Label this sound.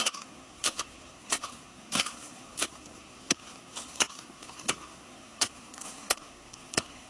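hoe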